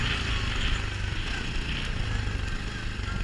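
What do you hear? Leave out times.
CFMoto 625 cc ATV engine running while the quad drives through snow, its pitch rising and falling with the throttle, under a steady hiss.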